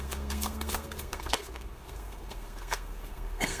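A deck of tarot cards being shuffled by hand: a run of quick papery clicks and flicks, thinning out after about a second and a half.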